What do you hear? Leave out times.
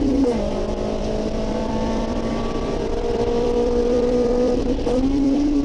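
Honda Civic Type R FN2's 2.0-litre four-cylinder engine heard from inside the cabin under hard driving.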